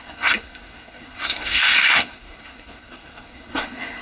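Bolo knife working the fibrous husk of a coconut: a light knock about half a second in, the husk tearing briefly near the middle, then a sharp chop of the blade into the husk at the very end.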